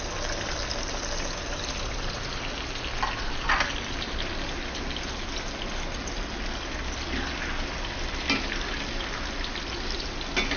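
Hot oil sizzling steadily in a metal wok as sliced vegetables are added to frying turmeric beef and stirred, with a few brief scrapes and knocks of the metal spatula against the pan.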